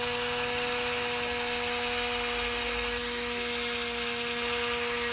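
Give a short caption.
Small electric winch motor on a model mini two-wheel tractor, whining steadily as it reels in a taut line under load.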